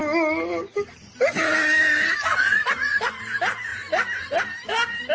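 A young boy crying while being soaped and rinsed, soap in his eyes: a high, wavering wail, then short rising sobs about two or three a second.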